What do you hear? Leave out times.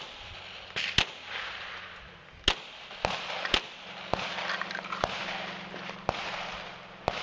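A string of handgun shots, about two dozen sharp cracks fired singly and in quick pairs at irregular spacing as the shooter works through a course of fire. A faint steady low hum lies underneath.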